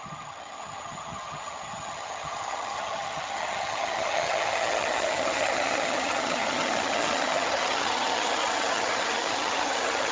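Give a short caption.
PKP InterCity passenger train hauled by an EP07 electric locomotive passing through at speed.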